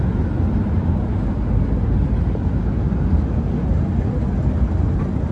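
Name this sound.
car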